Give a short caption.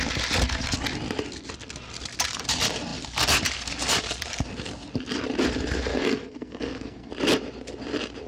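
Crushed ice crunching close to a microphone as it is handled by hand and chewed.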